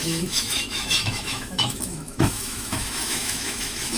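Metal spatula and slotted ladle scraping and tapping on an iron griddle as a flatbread cooks over a wood fire, against a steady hiss. A few light clinks, with one sharp clack about two and a half seconds in.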